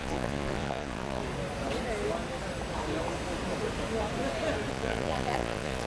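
Indistinct talk from people near the camera over steady city street noise.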